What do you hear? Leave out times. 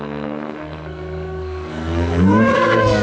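Electric Logo 600 SX v2 RC helicopter in 3D aerobatic flight: rotor blades beating and the electric motor whining.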